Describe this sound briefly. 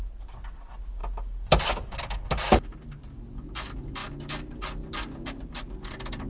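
Hands working on car dashboard wiring and parts: scattered light clicks and taps of plastic connectors and fittings over a low hum.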